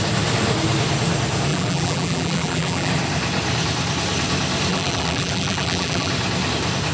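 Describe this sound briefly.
Engine of a small portable concrete mixer running steadily while its drum turns, mixing concrete, with a few short clanks over it.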